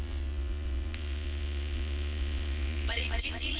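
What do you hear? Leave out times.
Steady electrical mains hum from the stage sound system.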